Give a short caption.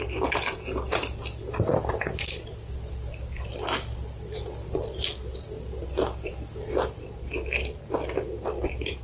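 Close-miked chewing and biting of stuffed-crust pizza, with many sharp crunches of the crust throughout.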